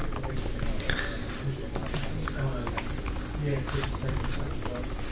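Computer keyboard typing: a run of irregular keystroke clicks as a password is typed and then retyped to confirm it.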